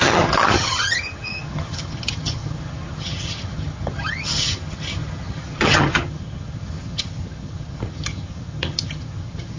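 A door banging shut about five and a half seconds in, after a louder clatter near the start. Faint ticks sound in between over a low steady hum.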